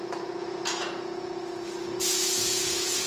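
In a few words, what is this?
spray gun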